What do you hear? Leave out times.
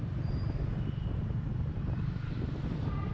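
Steady rumble of a motorbike ridden through city traffic, heard from the pillion seat, mixed with wind buffeting the microphone.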